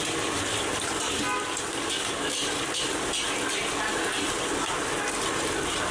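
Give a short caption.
Eggs sizzling and crackling as they fry in hot oil in a wok. Eggs are cracked in one after another.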